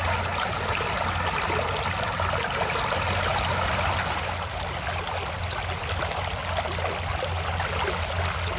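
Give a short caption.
Shallow floodwater rushing and trickling steadily over a low rock and through flattened grass, a continuous running-water sound.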